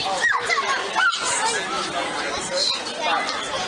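Children chattering and calling out, high-pitched voices overlapping.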